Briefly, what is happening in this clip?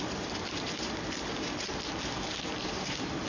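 A gloved hand pressing, kneading and tearing off pieces of soft nerikiri dough made from white bean paste, making small irregular sticky clicks and squishes.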